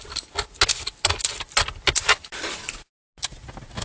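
Irregular small clicks and taps of a screwdriver and fingers on screws, circuit board and plastic case as the groovebox is unscrewed and its board lifted, several clicks a second, broken by a brief dead gap about three seconds in.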